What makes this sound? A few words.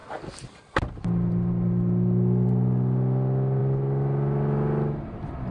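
car engine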